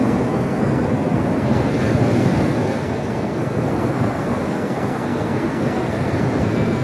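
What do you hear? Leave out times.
Atlantic surf breaking and washing up a pebble beach.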